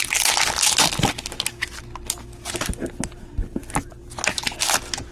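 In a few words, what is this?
foil wrapper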